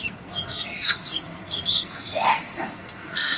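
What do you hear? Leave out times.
Birds chirping.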